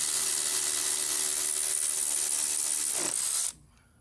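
Power tool driving in the upper mounting bolt of a power steering pump. It runs steadily with a hiss and then cuts off sharply near the end.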